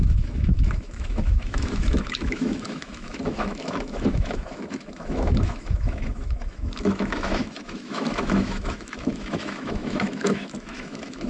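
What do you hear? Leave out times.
Wind buffeting the microphone over water sloshing.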